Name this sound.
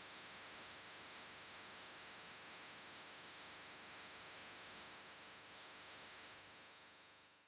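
insects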